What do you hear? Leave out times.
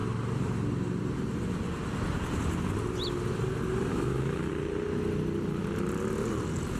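Motorcycle engine running as the bike rides off, its pitch rising and falling with the throttle.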